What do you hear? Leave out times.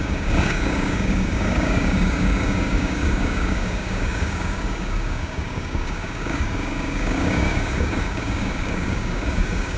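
Motorcycle engine running while riding, with wind rushing over the on-board microphone.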